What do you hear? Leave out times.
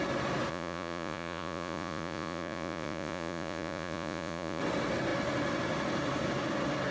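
76-inch Bullard vertical turret lathe running under power: a steady machine hum with a constant whine that does not change.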